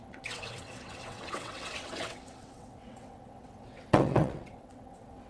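Water poured from a plastic jug into a pot of pasta on the stove, a soft splashing pour of about two seconds, followed by a single short, loud knock about three and a half seconds in.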